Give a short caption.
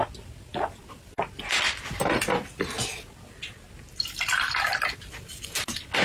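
Close-miked eating and drinking sounds: sips, slurps and chewing, with a metal spoon clicking against a glass bowl.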